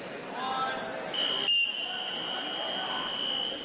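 Timing buzzer sounding the end of the wrestling period: one steady high tone that starts about one and a half seconds in and holds on, with a brief, louder sharp sound just after it begins. Voices in the gym run underneath.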